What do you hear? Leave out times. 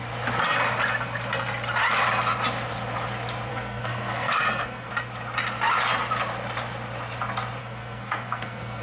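Truck-mounted well-drilling rig's engine running with a steady hum.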